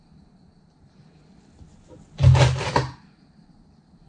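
Hands shifting a hoodie and its zipper on a cutting mat: one short rustling thump about two and a half seconds in, otherwise quiet handling.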